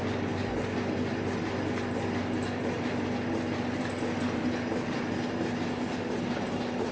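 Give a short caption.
Solna sheet-fed offset printing press running while printing: a loud, continuous mechanical clatter with a fast, even ticking over a steady motor hum.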